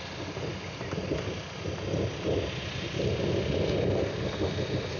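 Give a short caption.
Wind buffeting the microphone.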